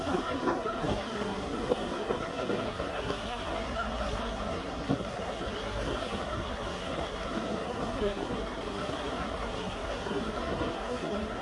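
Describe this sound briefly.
Steady, loud mechanical rumble of heavy machinery running, with no distinct knocks or changes.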